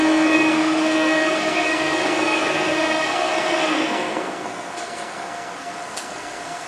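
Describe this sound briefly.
Ford-class carrier weapons elevator running.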